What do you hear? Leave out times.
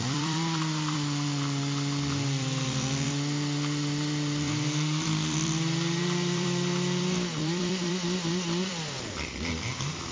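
Gasoline chainsaw cutting a fallen tree trunk: the engine climbs to full throttle and holds there through long cuts, dropping back and revving up again several times between them. There is a quick burst of four throttle blips late on.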